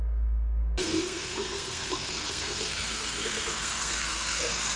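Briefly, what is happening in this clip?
A steady low hum.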